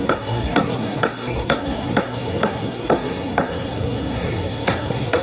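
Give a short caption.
Hand hammer blows on hot steel on a post anvil while forging a knife blade.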